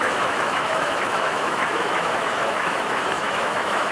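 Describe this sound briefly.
Footfalls of a large pack of marathon runners on an asphalt street, many running shoes striking at once in a steady, dense, even sound.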